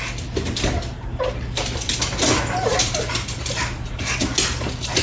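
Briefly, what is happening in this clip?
Small dogs scuffling and tussling in a padded dog bed.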